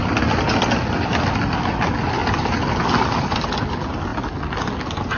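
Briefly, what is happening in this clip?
Wind buffeting the microphone: a steady low rushing noise with no voices.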